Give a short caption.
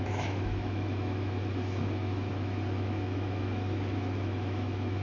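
Steady hum of a running machine, such as a shop fan.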